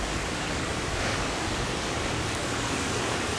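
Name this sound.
rain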